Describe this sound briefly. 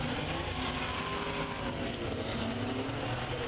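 A pack of speedway saloon race cars running on a dirt oval, engines revving up and down in pitch as the cars go through the turns, over a constant drone of the whole field.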